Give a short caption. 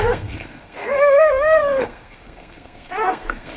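Newborn Australian Shepherd puppy crying.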